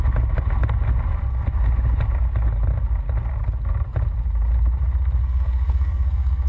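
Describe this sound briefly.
Honda Rancher ATV engine running steadily under way, buried in heavy low wind rumble on the front-mounted camera's microphone, with a few short knocks.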